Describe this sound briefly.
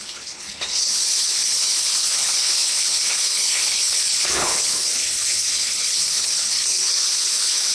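Food sizzling in hot oil in a pan, with a spatula stirring and scraping.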